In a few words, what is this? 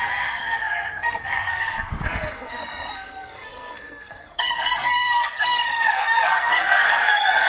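rooster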